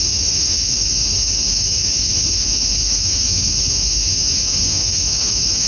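Steady high-pitched chorus of summer cicadas, an even shrill hiss that never breaks, over a faint low rumble.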